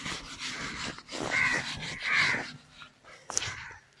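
A felt whiteboard eraser wiped across a whiteboard in a run of soft rubbing strokes, two of them louder around the middle.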